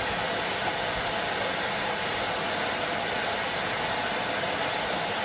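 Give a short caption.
Henry canister vacuum cleaner running with a steady, even whoosh of its suction motor.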